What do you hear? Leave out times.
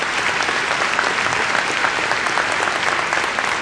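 Large audience applauding.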